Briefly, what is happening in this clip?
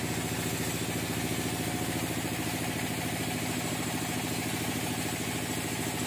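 Large band sawmill running and cutting lengthwise through a pine log: a steady, loud machine drone from the saw's drive under the hiss of the blade in the wood, unchanged throughout.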